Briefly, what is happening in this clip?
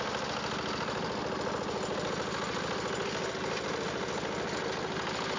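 Single-cylinder 8 hp diesel walk-behind tractor running steadily under load while its rotary tiller works the soil.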